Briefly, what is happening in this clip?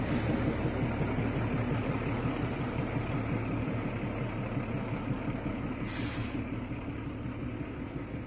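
Diesel locomotive and coaches of a narrow-gauge Kalka–Shimla train rolling past.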